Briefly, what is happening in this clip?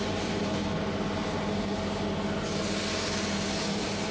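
SMW traction elevator car running in its shaft.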